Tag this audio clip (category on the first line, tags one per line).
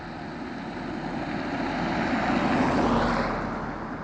Sound effects > Vehicles
studded-tires
wet-road
asphalt-road
moderate-speed
car
passing-by